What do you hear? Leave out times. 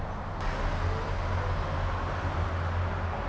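Honda CR-V 1.5 driving in city traffic: a steady low rumble of road and engine noise with tyre hiss.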